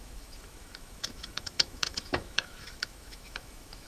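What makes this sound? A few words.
clicks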